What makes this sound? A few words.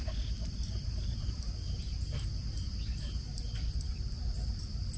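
dog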